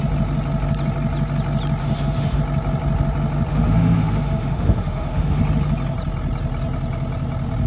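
An engine running at a steady speed, a constant low hum with no change in pitch. A few quick, high, falling chirps about two seconds in.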